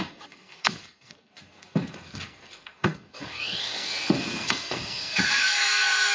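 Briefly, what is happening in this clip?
A rapid run of sharp hammer taps and knocks on wooden ceiling boards.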